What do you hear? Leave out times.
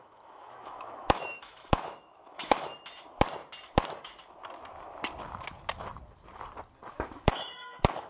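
Pistol shots fired in quick pairs and strings, with short pauses as the shooter moves between positions.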